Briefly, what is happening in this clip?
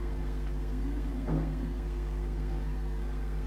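Steady electrical mains hum, a low buzz with evenly spaced overtones.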